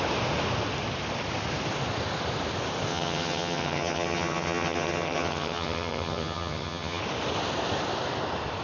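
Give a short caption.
Black Sea surf breaking on a sandy beach.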